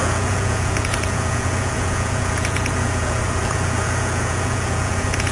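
Steady low background hum with a few faint computer mouse clicks: about a second in, around three seconds in, and near the end.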